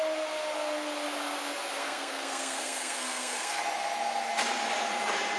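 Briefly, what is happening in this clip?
6090A CNC wood router's spindle motor whining over the hiss of the cutter working wood.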